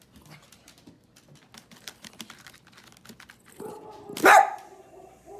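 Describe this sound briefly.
A dog barking in single sharp barks, about ten spread through the stretch.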